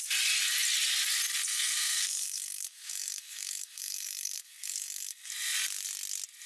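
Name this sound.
power hammer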